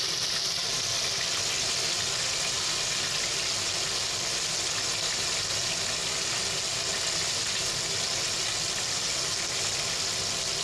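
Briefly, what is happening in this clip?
Flour-coated chicken pieces deep-frying in hot oil in a pot.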